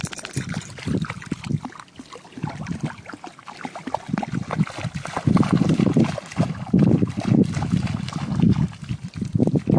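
Irregular splashing and sloshing in shallow floodwater, growing louder and choppier about halfway through.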